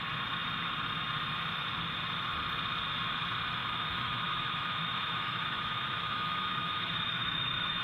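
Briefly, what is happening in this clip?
HO scale model passenger train running on its track: a steady whirring hiss from wheels and motor that grows louder as the diesel nears.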